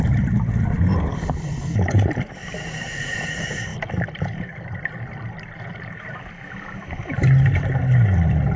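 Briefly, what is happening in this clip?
A diver breathing through a scuba regulator underwater: short hissing inhalations alternating with bubbling exhalations, about three breath cycles.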